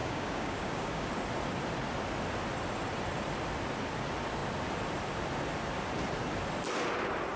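Steady background hiss of room noise, with a brief louder rush of noise about six and a half seconds in.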